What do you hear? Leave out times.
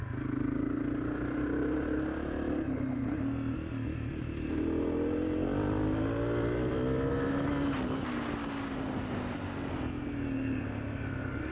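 2023 Honda CRF250F's single-cylinder four-stroke engine running under a rider on the trail, its note rising and falling again and again as the throttle is opened and backed off.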